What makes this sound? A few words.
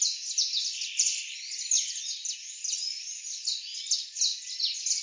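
birds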